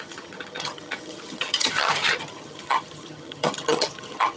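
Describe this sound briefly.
Irregular clicks, knocks and rattles of a plastic rotary tool accessory case and its bits being handled on a wooden board, with a few short rustles.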